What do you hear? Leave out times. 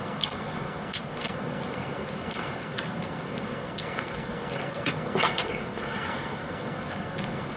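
Hands picking at the plastic shrink wrap on a sealed deck of game cards, which won't come open. There are scattered small clicks and scratches.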